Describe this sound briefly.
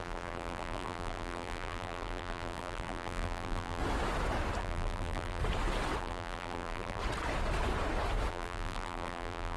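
Lake water washing against the shore in small waves.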